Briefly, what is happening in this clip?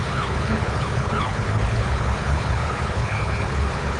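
Outdoor wind buffeting a sock-covered microphone as a fluctuating low rumble.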